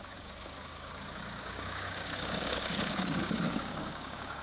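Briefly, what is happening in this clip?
Ford 3600 tractor's three-cylinder engine running as the tractor is driven around in a circle on a test drive after a brake job.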